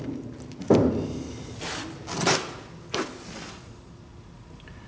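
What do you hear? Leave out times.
Steel cheater pipe clunking and scraping on a welded steel plate test piece set in a trailer's stake pocket as it is fitted and levered to bend the plate. A few separate knocks.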